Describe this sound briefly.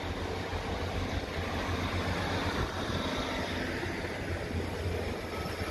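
Class 150 Sprinter diesel multiple unit running into the platform past the listener, its diesel engines and wheels on the rails making a steady low drone.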